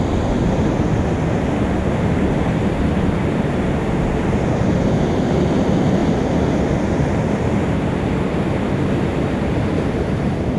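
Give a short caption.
Steady, unbroken rush of water pouring out through the gates of a river dam.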